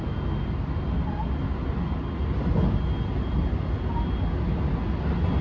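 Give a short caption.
Running noise inside a JR West 223 series 2000 subseries electric train car, a motor car with Toshiba IGBT VVVF drive, at speed. A steady deep rumble of wheels on rails and running gear is heard, with a faint thin high tone that fades in and out.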